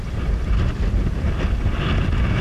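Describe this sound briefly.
Wind noise on the microphone: a low rumble rising and falling in gusts, with a hiss that comes and goes.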